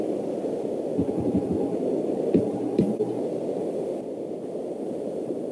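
Steady low hiss and hum of an open microphone over an online video call, with a few soft thumps a little over a second in and two sharp clicks about half a second apart near the middle.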